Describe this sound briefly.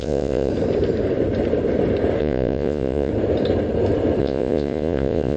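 Electric centrifugal blower running and forcing air into a homemade used-oil burner, which burns with a steady rushing roar.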